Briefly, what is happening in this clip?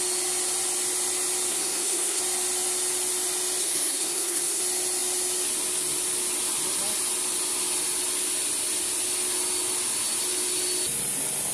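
Car vacuum cleaner running steadily with a high motor whine as its hose sucks at a car's floor.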